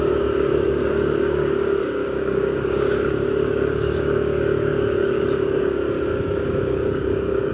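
Yamaha NMAX 155 scooter's single-cylinder engine running steadily while riding at an even speed, with a steady whine; it gets quieter near the end.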